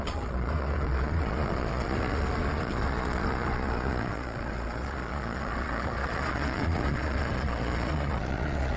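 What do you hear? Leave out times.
Toyota forklift's engine running steadily, with a few short knocks.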